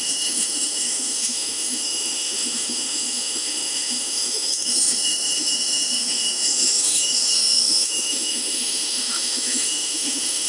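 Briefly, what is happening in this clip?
Enchen Blackstone 3 rotary electric shaver running steadily against the skin, its three floating heads crackling as they cut beard stubble.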